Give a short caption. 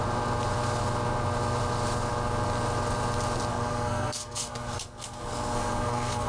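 A loud, steady droning hum made of several held tones.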